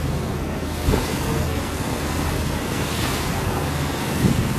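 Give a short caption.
Tour boat's engine running with a steady low drone under the rush of water along the hull, with wind buffeting the microphone.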